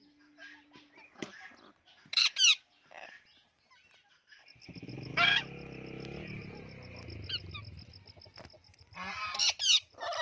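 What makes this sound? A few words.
parrot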